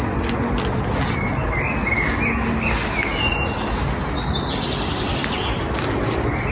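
Outdoor background noise with a steady low rumble, and a few short, high bird chirps in the middle and again near the end.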